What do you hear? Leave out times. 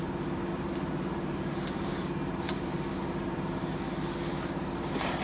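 Semi truck's diesel engine idling steadily, heard inside the cab as an even, low pulsing hum.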